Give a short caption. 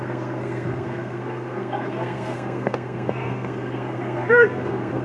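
Soccer players shouting and calling to each other at a distance, over a steady low hum.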